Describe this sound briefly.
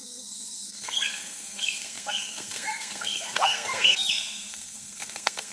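Bonobos giving a burst of high-pitched calls.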